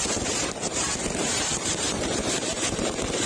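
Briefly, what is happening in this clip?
Aerial fireworks bursting and crackling overhead: a dense, continuous run of sharp pops and crackles over a rushing haze of noise.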